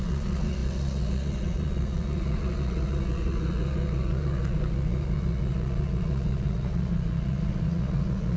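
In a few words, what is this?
truck engine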